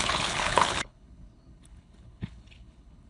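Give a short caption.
Breaded chicken wings deep-frying in hot oil.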